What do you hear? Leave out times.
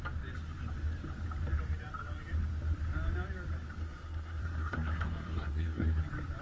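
Steady low rumble of wind and water on a GoPro's microphone aboard a sailing yacht under way under sail, with scattered light clicks and faint, indistinct voices.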